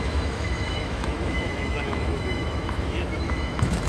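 Tennis balls struck by rackets and bouncing on a hard court during a rally: a few sharp pops, the loudest near the end, over a steady low rumble.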